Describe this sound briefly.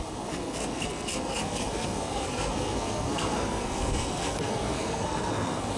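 Wind buffeting the microphone: a low, rumbling noise that slowly grows louder.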